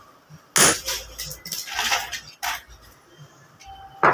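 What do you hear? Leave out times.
Lumps of charcoal clinking and knocking against each other as they are handled and packed into a sack: a few sharp clinks.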